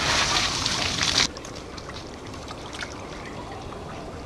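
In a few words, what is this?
pouring water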